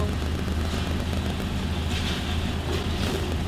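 Car engine idling steadily, heard from inside the car with the driver's window open, with faint voices in the background.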